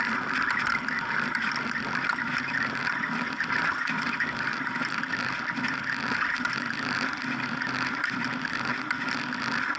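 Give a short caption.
Mountain bike with knobby tyres being ridden over grass, paving and tarmac, with continuous rolling and rattling noise.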